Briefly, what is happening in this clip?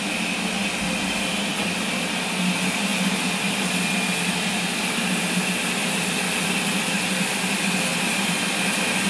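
BR Standard Class 4MT 2-6-0 steam locomotive moving slowly, with a steady hiss of steam and a low steady hum.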